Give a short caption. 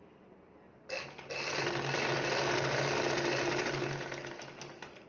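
Black Vidya domestic sewing machine stitching a short seam.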